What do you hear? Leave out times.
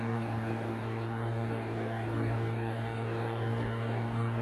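Bosch Rotak 34R electric lawn mower running and cutting grass: its 1300 W motor and spinning steel blade give a steady hum with a hiss of cut grass.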